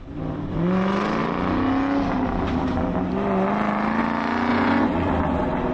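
2003 Ford Mustang Mach 1's 4.6-litre V8 through an aftermarket X-pipe exhaust, accelerating hard: the engine pitch climbs twice, loudest about four to five seconds in, then falls away abruptly as the driver lifts off the throttle.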